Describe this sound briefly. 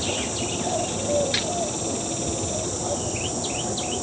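Steady, high-pitched chorus of insects, cricket-like, with short bursts of bird chirps coming and going.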